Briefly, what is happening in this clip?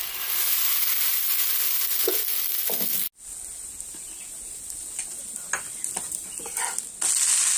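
Oil and dosa batter sizzling on a hot iron dosa griddle, in several stretches that start and stop abruptly, with a few light taps.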